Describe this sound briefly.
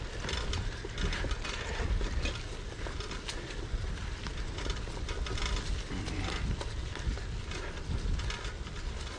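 Trek FX2 hybrid bicycle being ridden on a rough dirt trail: tyres rolling over bumpy ground with frequent short rattles and clicks from the bike, over a steady low rumble.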